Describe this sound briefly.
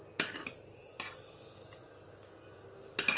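Kitchen utensil clinking against kitchenware while caramel is spooned out: about half a dozen short, sharp clinks, with a quick run of three.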